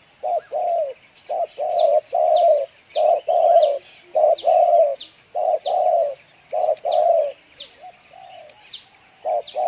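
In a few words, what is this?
dove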